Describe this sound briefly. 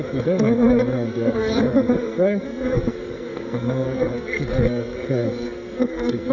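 Honeybees buzzing around an open hive close by: a steady hum with individual bees flying past, their pitch sweeping up and down. A few brief sharp clicks are heard among the buzzing.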